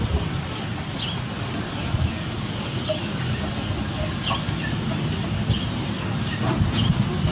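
Chickens in the background, giving short high peeps about once every second or so over faint steady background noise.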